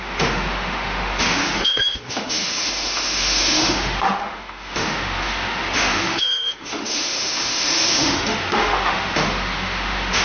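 Automatic ultrasonic plastic welding machine running with its rotary table and air-driven tooling: a steady hiss with swelling rushes of air. About every four seconds a brief high-pitched tone sounds with a short drop in the noise.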